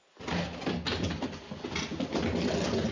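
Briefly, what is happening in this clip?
Plastic Tipsy feed bin being tipped over and shifted on a wooden trailer deck: a few hollow knocks.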